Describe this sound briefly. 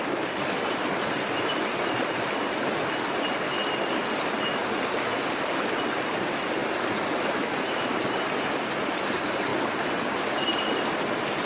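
Fast-flowing creek rushing steadily over rocks and rapids. Over it, bell miners (bellbirds) give short, high single notes at one pitch now and then.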